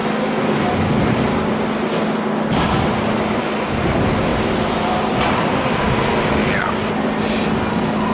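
BMX bike tyres rolling over wooden skatepark ramps, a steady rumble with a few sharp knocks, over a constant hum in the hall.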